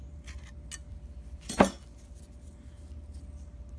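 Metal tools being handled while fitting valves: a few light clicks, then one sharp metallic clink with a brief ring about two seconds in, over a steady low hum.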